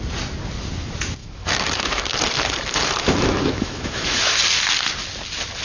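Fresh curly kale being torn and stripped by hand, crisp crinkling and tearing of the leaves that starts about one and a half seconds in and is loudest a little before the end.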